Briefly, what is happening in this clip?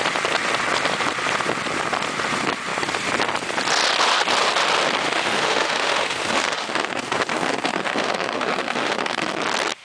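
Wind buffeting the microphone on a motorboat running at speed, a dense steady rush with crackling gusts over the engine and the water under the hull.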